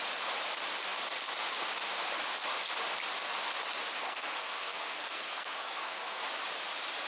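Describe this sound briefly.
Steady rain falling: an even hiss with scattered drops ticking now and then.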